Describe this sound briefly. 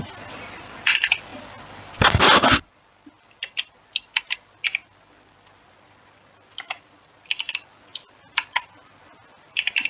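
Typing on a computer keyboard: irregular keystrokes in short quick runs.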